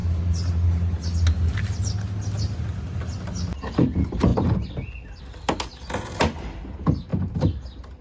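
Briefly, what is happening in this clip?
Irregular knocks and clicks of hand tools working on the dinghy's wooden fittings and centreboard.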